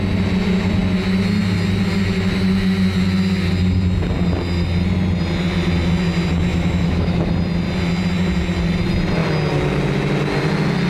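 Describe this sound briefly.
Quadcopter's four brushless motors (Tiger Motor MT2216 900kv) spinning 10-inch APC propellers, a steady droning hum whose pitch wavers up and down as the flight controller varies the throttle, with wind rushing over the onboard microphone.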